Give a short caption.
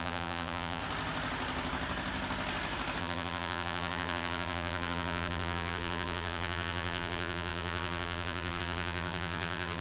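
Antique John Deere two-cylinder tractor engine running steadily under load as it slowly pulls a weight-transfer sled.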